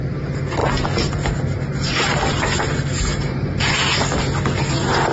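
Pages of a hardcover picture book being turned and smoothed by hand: faint paper rustles and several soft taps.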